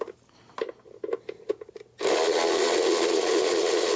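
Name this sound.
cordless ratchet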